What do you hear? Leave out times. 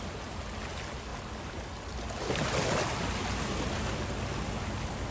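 Harbour ambience at night.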